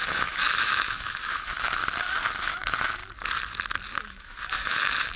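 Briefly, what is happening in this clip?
Dense spray and falling water from Iguazu Falls pouring over an open tour boat: a loud, steady rush of water with crackling drops hitting close to the microphone.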